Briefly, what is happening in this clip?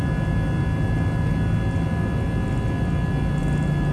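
Airbus A320's jet engines at takeoff thrust during the takeoff roll, heard from inside the cabin: a loud, steady roar with high whining tones over a deep rumble.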